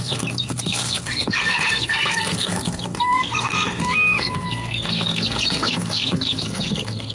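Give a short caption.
Baby chicks peeping, with many short, high chirps.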